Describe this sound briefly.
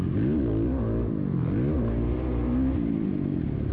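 Motocross dirt bike engine heard close up from a camera mounted on the bike, its pitch rising and falling again and again as the rider opens and closes the throttle and shifts around the track.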